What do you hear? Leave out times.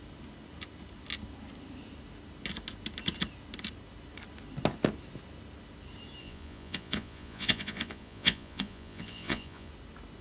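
Irregular small clicks and taps from a small screwdriver and fingers handling the screws and plastic case of a Packard Bell Dot S netbook, with a few louder clusters of clicks.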